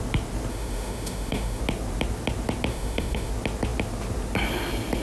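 Light clicks and taps of a stylus on a hard tablet surface while handwriting. A single click comes near the start, then a quick run of about five a second through the middle, thinning out toward the end.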